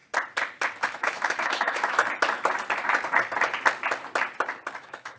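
Audience applauding: dense clapping that builds over the first second and thins out near the end.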